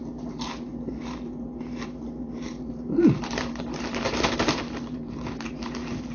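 Crunchy Doritos tortilla chips being chewed, then a foil-lined chip bag crinkling for about a second, a little past the middle. The loudest moment, just before the crinkling, is a short low voice sound falling in pitch, over a steady background hum.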